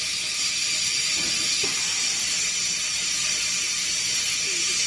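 A loud, steady hiss of rushing air, strongest in the high pitches over a low hum, unchanging throughout.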